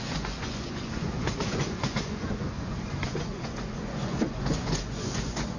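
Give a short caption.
Ride noise of a 10¼-inch-gauge miniature railway train heard from an open passenger coach: a continuous rumble with irregular clicks as the wheels run over the rail joints and the coaches rattle.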